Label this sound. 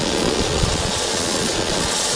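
pressure washer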